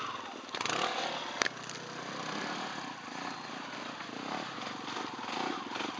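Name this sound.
motorcycle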